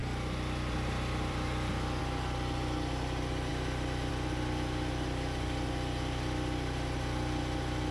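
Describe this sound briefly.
An engine running steadily at idle, a constant hum that does not change speed.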